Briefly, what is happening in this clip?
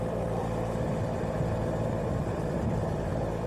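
A vehicle's engine running at a steady pitch while driving, with road and wind noise.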